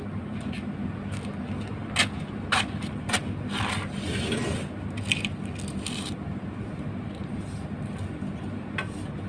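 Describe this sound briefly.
Hands wrapping a cloth bandage around a kitten's leg.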